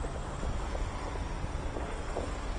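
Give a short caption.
Steady low rumble of a large passing vehicle.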